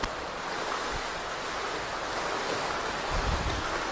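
Pool water sloshing and splashing steadily as several people bounce on one leg and swing the other leg forward and back in waist-deep water, with a brief low thump a little past three seconds in.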